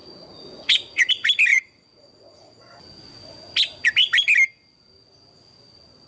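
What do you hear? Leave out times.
Red-whiskered bulbul singing.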